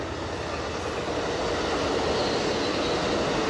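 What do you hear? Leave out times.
An Amtrak diesel locomotive's multi-tone horn sounds four blasts, long, long, short, long, the grade-crossing signal, over the low rumble of its engine. The last blast drops slightly in pitch as the train passes.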